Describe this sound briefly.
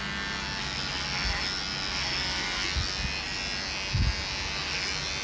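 Electric pet grooming clippers running with a steady buzz as they cut a Shih Tzu's coat.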